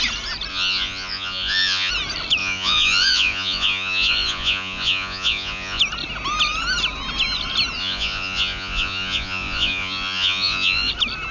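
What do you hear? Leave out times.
A chorus of many marsh birds calling over one another.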